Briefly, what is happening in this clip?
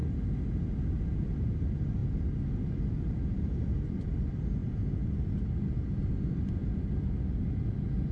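Steady jet airliner cabin rumble from the engines and the airflow, heard from a window seat over the wing.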